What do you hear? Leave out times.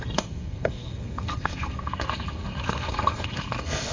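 Fingers churning muddy water in a small hole in the ground, stirring in toothpaste and whipping it into froth: a rapid wet squelching and splashing in two bouts.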